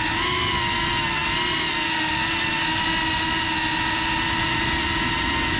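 FPV drone's electric motors and propellers whining steadily, recorded from the drone itself, with a low rush underneath; the pitch wavers slightly.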